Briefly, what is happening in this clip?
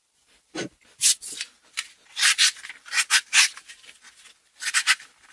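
A freshly sharpened hatchet blade slicing through a sheet of paper in a run of short hissing strokes, a sharpness test of the new edge. Before the slicing, a knock and a fainter one on the wooden bench.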